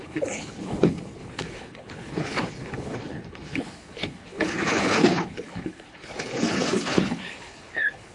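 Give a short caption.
Water splashing in irregular bursts against the side of a small boat as a large hooked fish thrashes at the surface.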